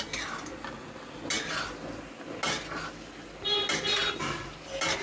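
Metal spatula stirring potatoes and peas in masala in a metal kadhai. It scrapes against the pan, with several sharp clinks, one ringing briefly.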